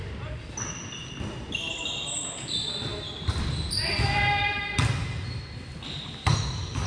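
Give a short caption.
Volleyball players' voices calling and chattering, echoing in a large gym, with a few sharp smacks of the volleyball being hit or landing on the hardwood floor and short high sneaker squeaks.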